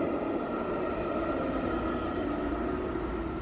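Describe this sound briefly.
MTR SP1900 electric multiple unit pulling out of a station. Its traction motors give a whine that climbs steadily in pitch as the train accelerates, over a wheel-on-rail rumble.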